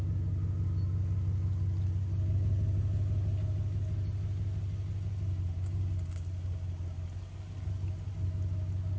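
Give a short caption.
Range Rover V8 running with its mufflers deleted.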